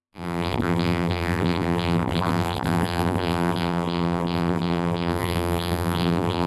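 A short high chirp repeated steadily about three times a second, with a few sharp knocks standing out over it.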